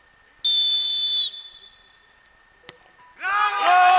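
A referee's whistle blown once, a shrill steady note lasting just under a second, signalling the free kick. About two seconds later the ball is struck with a single short thud, and players' shouts rise loudly near the end.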